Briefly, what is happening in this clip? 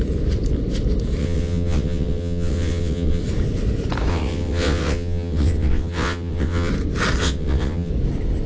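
Foil tape being pressed and worked onto a foil-faced duct plenum to seal an air leak: repeated crinkling and scraping of foil, over a steady low rumble.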